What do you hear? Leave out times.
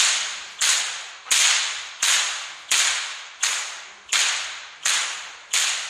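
A Goaßl.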